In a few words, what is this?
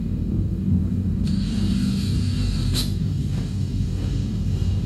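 vape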